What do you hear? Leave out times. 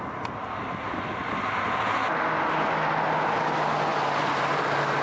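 Classic cars driving along a road toward the camera: engine notes over tyre and road noise, growing louder.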